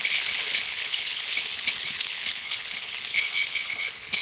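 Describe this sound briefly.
Chopped onion sizzling in hot mustard oil in a metal karai, stirred with a metal spatula that clicks and scrapes against the pan.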